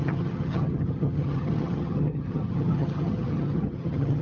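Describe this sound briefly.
A boat's outboard motor runs with a steady low hum, with wind buffeting the microphone.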